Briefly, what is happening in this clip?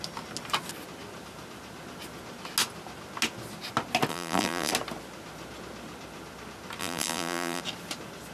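Handling noise on a workbench: scattered sharp clicks and knocks as tools, a multimeter and its test leads are moved and set down on a cutting mat.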